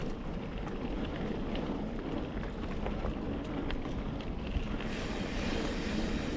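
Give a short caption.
Mountain bike rolling over a rough, overgrown forest singletrack: a steady rumble from the tyres with the bike rattling over the bumps, and wind on the microphone.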